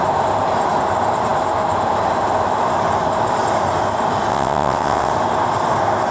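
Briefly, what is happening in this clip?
Passenger train running at speed across a steel truss rail bridge, heard from alongside the carriage: a steady, loud rush and rumble of the wheels on the rails.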